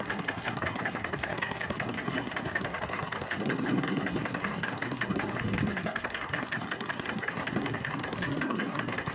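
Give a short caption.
Single-cylinder diesel engines of two-wheel walking tractors chugging steadily as they haul trailers loaded with rice sacks, with several louder surges.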